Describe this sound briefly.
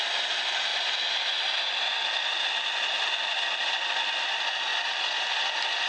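Saito T2DR twin-cylinder model steam engine and its boiler running under steam: a steady, even hiss, with no separate exhaust beats standing out.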